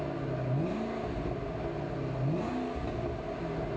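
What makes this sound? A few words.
car engine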